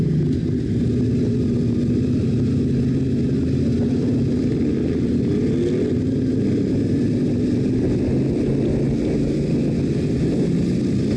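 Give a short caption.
Yamaha Ténéré 700's 689 cc parallel-twin engine running at low revs, its pitch rising and falling gently with the throttle as the bike is ridden slowly.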